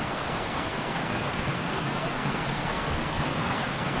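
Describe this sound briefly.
Small waterfall pouring steadily, a constant rush of falling water.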